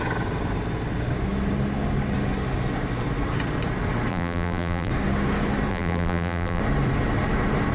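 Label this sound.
car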